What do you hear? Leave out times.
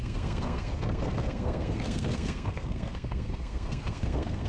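Heavy wind buffeting on the camera microphone from a mountain bike riding down a rocky trail, mixed with tyre and bike rattle.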